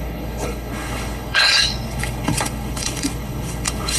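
Steel parts being handled: one loud metallic clank about one and a half seconds in, followed by a few light metal clicks.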